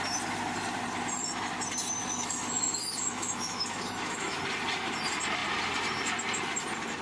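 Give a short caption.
Heavy diesel engines of a tracked excavator-dozer and a dump truck running under load as the overturned truck is righted.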